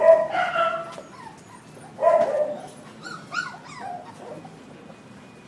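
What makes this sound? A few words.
puppy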